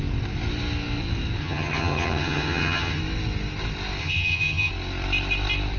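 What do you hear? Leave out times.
Small motorcycle running under way, recorded from the rider's position with heavy wind rush on the microphone; the engine note rises and falls as the rider speeds up and slows.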